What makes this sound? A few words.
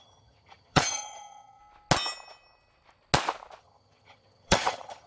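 pistol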